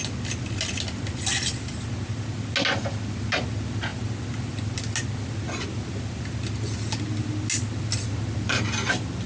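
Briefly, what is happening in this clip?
Ramrod and rifle being handled while a .50 muzzleloader is loaded: scattered light metallic clicks and taps, a few of them sharper. A steady low hum runs underneath.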